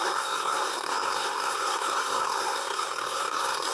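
Hand-cranked boat trailer winch being wound steadily, its gears and ratchet pawl making a continuous rattling whirr.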